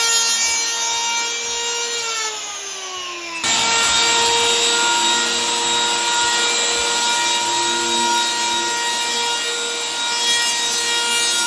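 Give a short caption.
Skil 100 electric power planer running with a steady high whine while its cutter head shaves a foam surfboard blank, with a rough rasping hiss from the cut.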